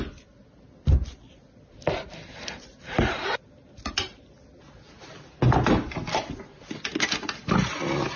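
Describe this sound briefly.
Short knocks, scrapes and rustles of food and packaging being handled.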